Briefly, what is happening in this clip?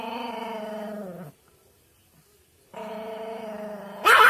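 Yorkshire terrier growling in three long, steady growls with short silent breaks between them, guarding food: food aggression.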